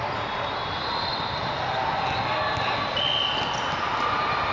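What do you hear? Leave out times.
Live basketball game sound in a large, echoing hall: a ball bouncing on a hardwood court amid the scattered voices of players and spectators.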